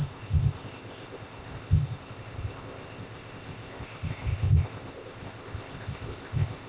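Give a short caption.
Night-time insect chorus, crickets among them: several overlapping steady high-pitched trills, one of them pulsing rapidly, that carry on without a break.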